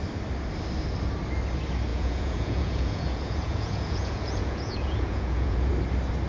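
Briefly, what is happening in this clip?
Distant shipyard and harbour ambience.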